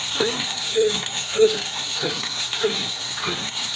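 Old 'kala' black diesel engine of about 22–24 horsepower running steadily, turning its heavy flywheel and belt-driven pulley. It beats slowly and evenly, about one and a half beats a second, over a steady mechanical hiss.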